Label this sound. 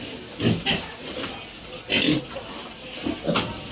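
pig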